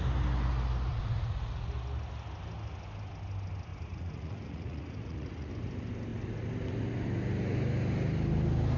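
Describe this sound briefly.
Road traffic.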